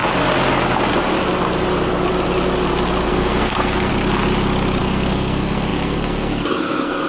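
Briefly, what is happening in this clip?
Jeep Cherokee Trailhawk's engine running at low speed as the SUV crawls along a dirt trail, a steady engine hum under the noise of tyres on dirt.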